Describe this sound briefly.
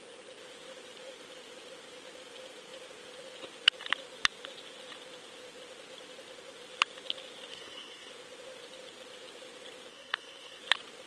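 Underwater sound picked up through a camera's waterproof housing as it spins on a fishing line: a steady hum and hiss with irregular sharp clicks and ticks.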